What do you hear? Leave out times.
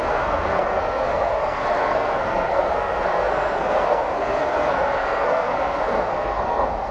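Steam locomotive 60163 Tornado, a three-cylinder Peppercorn A1 Pacific, passing close with its Pullman coaches.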